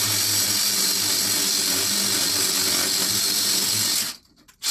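Cordless hammer drill with a 3/8-inch masonry bit drilling through a concrete block. It runs steadily for about four seconds, then gives a brief second burst near the end.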